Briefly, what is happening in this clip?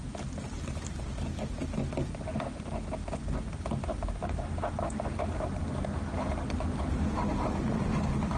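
Brush dabbing ink onto paper.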